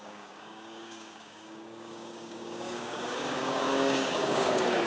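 Ford Ranger Raptor pickup's engine running hard as it drives toward the camera and past on a loose dirt track, growing louder and rising in pitch to a peak about four seconds in, then dropping slightly in pitch as it goes by. Its tyres make a crackle of loose dirt and stones under the engine.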